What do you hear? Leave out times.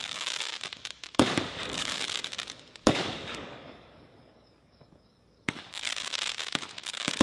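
Brothers Fireworks 'Heavy Metal' 500-gram multi-shot cake firing its shots in sequence.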